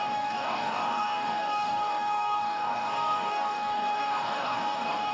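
AVG LP-60 electric band sawmill sawing lengthwise through a log, running steadily with a high whine over the cutting noise.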